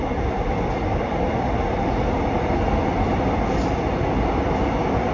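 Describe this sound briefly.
Running noise inside a Gyeongui–Jungang Line electric multiple-unit passenger car: a continuous rumble of wheels on rail with a steady hum, growing steadily louder.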